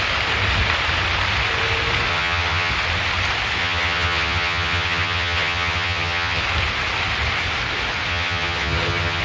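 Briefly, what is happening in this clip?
Light rain falling: a steady, even hiss.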